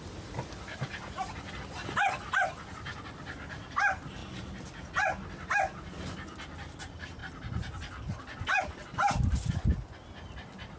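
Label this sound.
dog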